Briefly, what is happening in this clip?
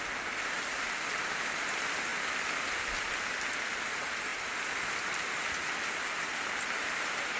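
Steady rain falling, an even hiss with no pauses or changes.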